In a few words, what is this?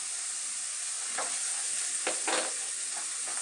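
frying food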